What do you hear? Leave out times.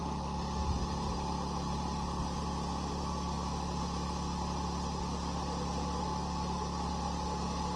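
Portable band sawmill's small gasoline engine running steadily at constant speed while the band blade cuts through a cedar log.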